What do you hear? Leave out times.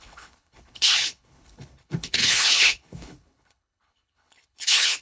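Low-noise parcel tape pulled off the roll and stuck along a cardboard box, in three strips.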